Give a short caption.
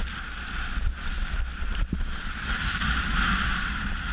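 Wind buffeting the camera microphone during a fast ski descent of a steep snow chute, with the skis scraping and chattering on the snow.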